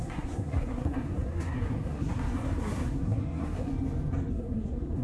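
Wheeled flat cart rolling over a hard floor: a loud, steady rumble with irregular clicks and rattles.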